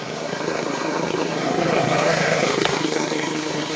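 A motor vehicle's engine running steadily, growing louder to a peak about two and a half seconds in and then fading as it passes.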